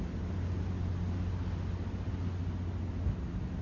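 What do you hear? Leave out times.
Passenger ship's engine running steadily, a low drone over a constant rushing hiss.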